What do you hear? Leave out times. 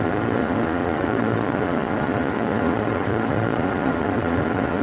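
Steady drone of shipboard machinery on deck, with a steady whine over it, as an ROV is lowered from the ship's crane.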